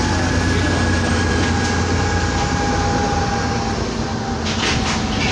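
Cabin noise of an Alexander ALX400 double-decker bus on the move: a steady low engine drone and road rumble with a thin, steady whine above it. A few brief rattles come about four and a half seconds in.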